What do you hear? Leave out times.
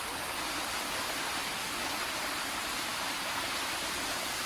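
Small waterfall cascading down a rock face: a steady, unbroken rush of splashing water.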